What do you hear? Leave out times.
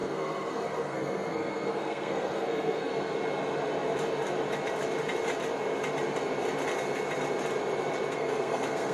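Kirby G3 upright vacuum switched on.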